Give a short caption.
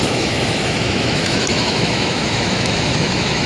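Steady rushing of fast, turbulent water below a hydroelectric dam with its generators releasing water.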